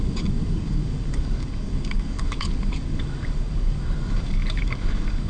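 Scattered small metallic clicks and taps of fishing pliers and hook while unhooking a mangrove snapper, over a steady low rumble.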